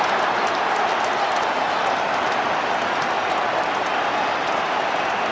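Football stadium crowd cheering steadily just after a goal.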